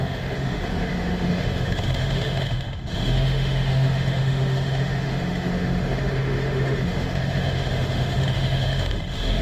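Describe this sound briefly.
Homemade RC model tractor with its rotavator tines spinning.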